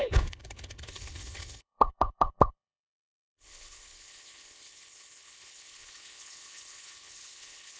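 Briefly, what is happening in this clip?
A small trowel blade scraping lines into sand.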